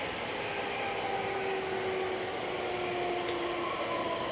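JR West 321 series electric train under way, its Hitachi IGBT VVVF inverter and traction motors whining over steady rolling noise. The main whine slides slowly down in pitch while higher tones come in later, with one sharp click about three seconds in.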